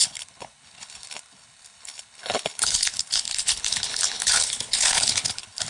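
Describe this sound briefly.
Topps Allen and Ginter baseball card pack wrappers being torn open and crinkled.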